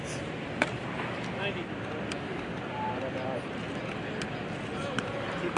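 Sharp knocks from infield baseball practice, the loudest about a second in and a few fainter ones later, over a steady background hum with distant voices.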